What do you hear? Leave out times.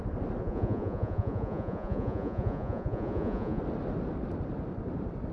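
Motorcycle engine running steadily while riding, with wind buffeting the microphone.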